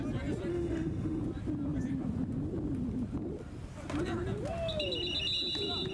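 Voices calling out over open-air game noise, then a referee's whistle blown for about a second near the end, a steady high shrill with a slight trill, signalling the play dead after the tackle.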